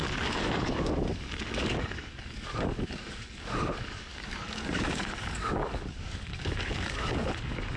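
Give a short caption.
Wind rushing over the microphone as a mountain bike descends a trail at speed, with the bike rattling and knocking over rocks and roots.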